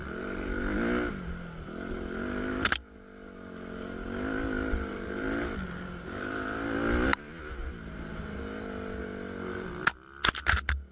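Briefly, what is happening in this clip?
Dirt bike engine under way, its pitch climbing as the throttle opens and dropping back as it eases off, over and over.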